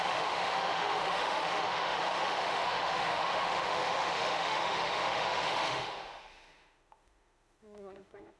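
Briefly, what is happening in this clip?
Countertop blender motor running steadily under load, blending a thick batter of overripe bananas and sunflower seeds.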